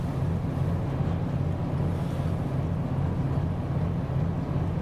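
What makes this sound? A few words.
ship engine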